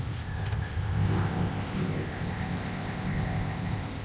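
A steady low engine hum, holding at an even pitch, with a few faint light clicks over it.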